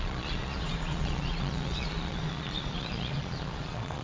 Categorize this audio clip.
Soundscapes > Urban